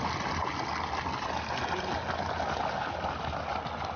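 Steady rush of running, splashing water.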